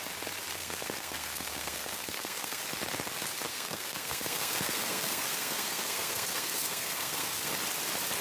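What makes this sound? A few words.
rain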